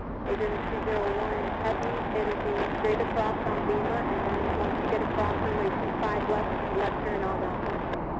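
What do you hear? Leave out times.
Steady outdoor traffic-like background noise with indistinct voices talking in the background.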